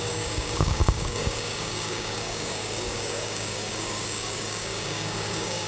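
Steady hiss with a low electrical hum from a sound system's microphone channel left open during a pause in speech, with a few faint clicks about a second in.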